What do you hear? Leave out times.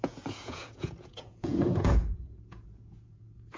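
Cardboard boxes being handled.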